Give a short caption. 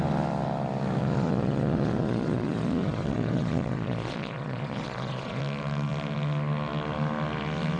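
Several small kart engines running together at race pace, their pitches overlapping and rising and falling as the karts accelerate and ease off.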